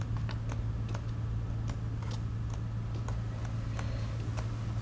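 Pages of a book being leafed through: scattered small paper ticks and soft rustles, irregularly spaced, over a faint steady low hum.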